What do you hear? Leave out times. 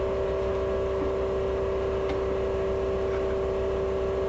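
Air compressor running steadily.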